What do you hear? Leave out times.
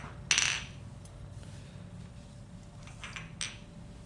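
A few light clicks and clinks of metal being handled.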